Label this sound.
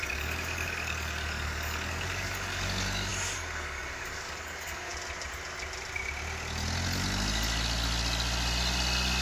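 truck engine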